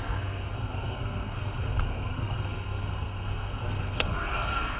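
Car driving, with steady engine and road noise and a single sharp click about four seconds in.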